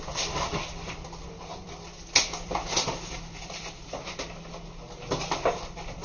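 Plastic food packaging being handled and crinkled at a kitchen counter, with scattered sharp clicks and knocks, the sharpest about two seconds in, over a low steady hum.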